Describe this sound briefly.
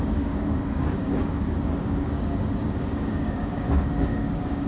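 Cabin running noise of a Bombardier Flexity 2 tram on the move: a steady low rumble with a steady hum.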